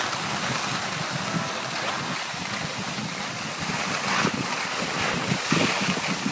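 Wind buffeting the microphone of a camera carried by a skier moving downhill, over the hiss of skis sliding on packed snow. The buffeting gets louder and more uneven in the second half.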